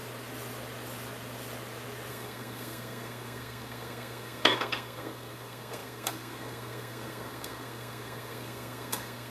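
One sharp knock of a hard object about halfway through, followed by a few faint clicks, over a steady low hum.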